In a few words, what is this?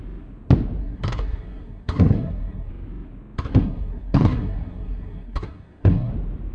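fireworks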